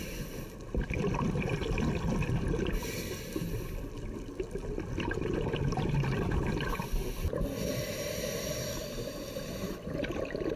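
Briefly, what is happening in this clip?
Scuba diver breathing through a regulator underwater.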